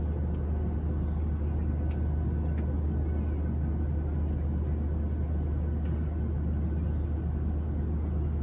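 Steady low drone inside the cabin of a Boeing 737-800 jet airliner with its engines running, a deep hum under an even rush of noise, unchanging throughout.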